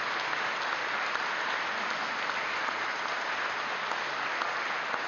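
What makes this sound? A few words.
applause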